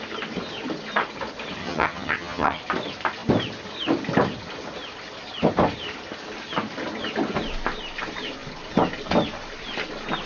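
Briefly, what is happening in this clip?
Birds chirping.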